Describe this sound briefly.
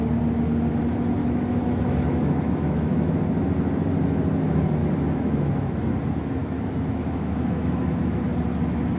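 Cabin noise inside a moving 2015 Gillig 29-foot hybrid bus. Its Cummins ISB6.7 diesel and Allison hybrid drive hold a steady drone whose pitch shifts slowly, over road noise.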